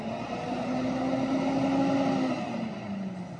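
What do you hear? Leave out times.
Diesel engine of a heavy-haul tractor truck pulling a multi-axle hydraulic trailer.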